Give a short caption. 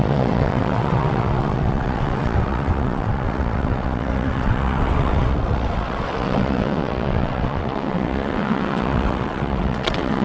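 Wind buffeting the microphone over a steady hum of passing road traffic.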